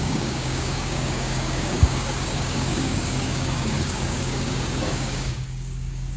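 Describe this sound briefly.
Steady rush of car wash water spray over a low, steady machine hum.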